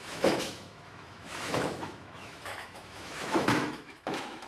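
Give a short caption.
Long-handled paintbrush sweeping over a large canvas in about four loud, scraping swishes, each starting sharply.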